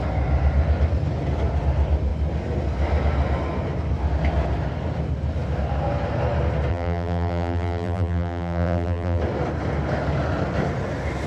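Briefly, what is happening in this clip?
Passing coal train.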